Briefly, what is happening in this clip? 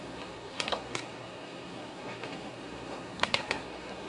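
A large adhesive vinyl print and its paper backing being handled, the liner picked loose at a corner and the sheet pulled: irregular sharp clicks and crackles, some in quick clusters, over a steady room hum.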